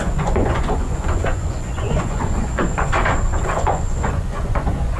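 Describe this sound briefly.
Sheep shuffling in a wooden slatted pen as they are handled.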